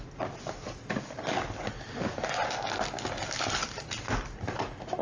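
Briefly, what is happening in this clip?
Foil trading-card pack wrappers crinkling and tearing as packs are ripped open, in repeated bursts of crackling with short lulls between.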